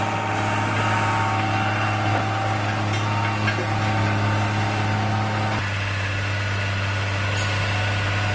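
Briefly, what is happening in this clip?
Farm tractor's diesel engine running steadily under load while pulling a disc ridger through soil.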